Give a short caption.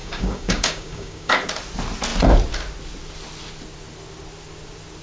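A person handling objects on stage.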